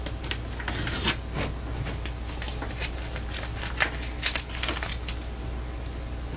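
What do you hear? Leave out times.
Blue painter's tape being peeled up and crumpled by hand.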